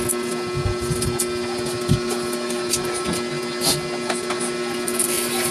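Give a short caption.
Tailor's shears snipping through cloth in short, soft cuts, with rustling fabric, over a steady electrical hum.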